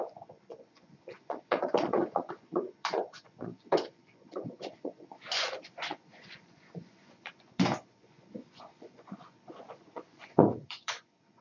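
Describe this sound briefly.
Cleaning and handling noises: irregular rustling and clattering.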